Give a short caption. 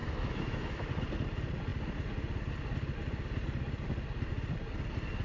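Honda CRF300L Rally's single-cylinder engine running as the bike rides along a dirt track, with tyre and road noise.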